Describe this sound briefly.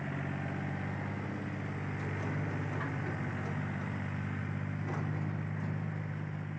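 Small farm tractor's diesel engine running as it tows a loaded trailer down a dirt track, growing louder as it approaches, its engine note shifting a few times.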